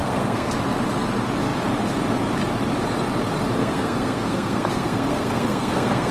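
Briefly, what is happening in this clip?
2001 Carrier TECH2000 2-ton central air-conditioner condenser running in cooling mode, its Copeland scroll compressor and condenser fan making a steady, even hum and rush of air.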